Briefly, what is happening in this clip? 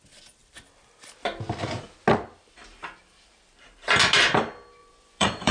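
Metal burner grates of a gas range clattering as they are lifted off and set down.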